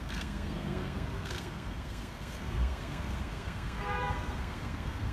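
Steady low rumble of a coach's engine idling, with a short steady tone about four seconds in.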